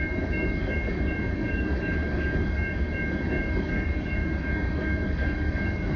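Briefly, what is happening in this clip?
Freight train of railcars rolling past, a steady low rumble of wheels on rail, with steady high ringing tones over it.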